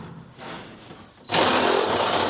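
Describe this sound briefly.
Handheld power tool worked against a car's steel floor pan: a few knocks and taps.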